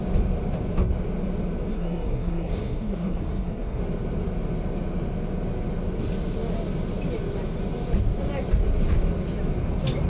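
Interior noise of an Otokar Kent C city bus under way, heard from inside the passenger cabin: steady engine and road rumble with occasional knocks and rattles from the body, the low rumble growing louder near the end.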